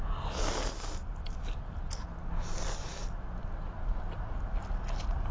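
Slurping mouthfuls of yellow egg noodles, two loud slurps about half a second in and about two and a half seconds in, with small chewing and mouth clicks between, over a steady low hum.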